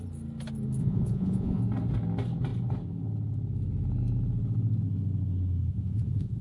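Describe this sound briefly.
A Ford F-150 with cat-delete true dual 3-inch exhaust, Flowmaster Super 10 mufflers and an MPT tune, heard from inside the cab under hard acceleration. The exhaust note climbs in pitch and drops back at each upshift.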